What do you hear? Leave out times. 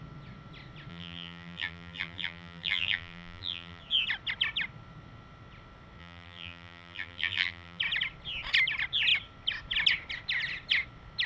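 Purple martins calling.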